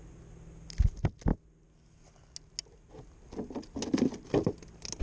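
Handling noise as a just-caught whiting is held, unhooked and put into a cooler of ice: three sharp knocks about a second in, then a run of knocks and rustling near the end.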